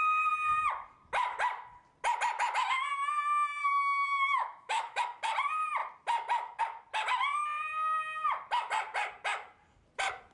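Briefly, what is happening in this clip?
Hand-held coyote howler call blown to imitate a coyote's threat bark howl: runs of short, sharp barks, each leading into a drawn-out howl that rises, holds a high steady pitch and falls away, repeated about half a dozen times.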